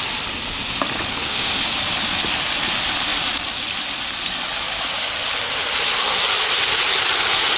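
Pork and beef frying hard in very hot oil in a cast-iron kazan, with a steady high sizzle. Sliced onions are tipped in and stirred with a metal skimmer, and the sizzle gets louder in the second half.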